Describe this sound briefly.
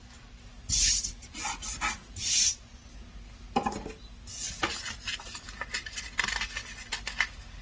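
Paper sticker sheet and planner pages being handled: a series of short, crisp peeling and rustling sounds as grass stickers are peeled from their backing and pressed onto the page.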